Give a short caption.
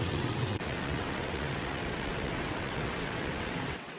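Steady rushing water of a waterfall, an even hiss with no separate events.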